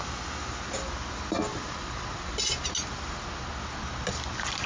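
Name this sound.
ladle stirring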